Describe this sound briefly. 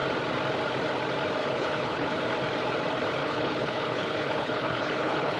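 Steady whirring hum of an electric fan motor running without change.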